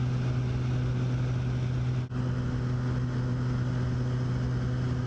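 Small propeller plane's engine droning steadily as heard inside the cabin during the climb, with a brief dropout a little over two seconds in.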